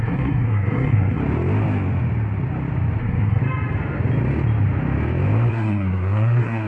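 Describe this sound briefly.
United 125 motorcycle's single-cylinder four-stroke engine running, the throttle blipped so the revs rise and fall again and again, the last few blips the highest.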